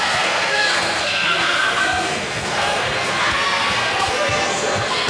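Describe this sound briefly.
Basketballs bouncing on a hardwood gym floor during a game, over a steady mix of many voices from players, coaches and spectators calling out in a large gym.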